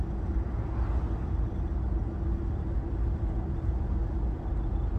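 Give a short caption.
Steady drone of a Kenworth T680 semi truck's diesel engine and road noise, heard inside the cab while cruising.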